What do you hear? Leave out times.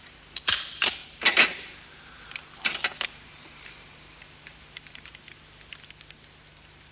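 Metal clicks and clacks of revolvers being handled and worked: cylinders turning, hammers and actions clicking, parts knocking together.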